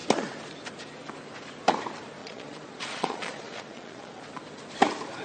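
Tennis ball struck by rackets in a baseline rally on clay: four sharp hits about a second and a half apart, each with a short echo.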